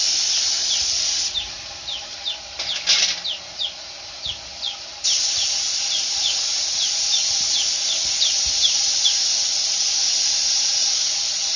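Gravity-feed air spray gun hissing steadily as it sprays paint. It stops for about four seconds, starting about one and a half seconds in, with a sharp click during the pause, then starts again. A faint short chirp repeats about three times a second throughout.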